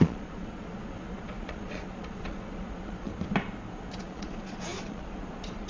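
Handling clatter of a screwdriver on metal fuel pump clamps: a sharp knock cluster at the start, another knock about three seconds in, and light clicks between, as the clamp screws are worked loose.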